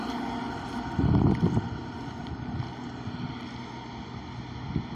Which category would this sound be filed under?
Sound effects > Vehicles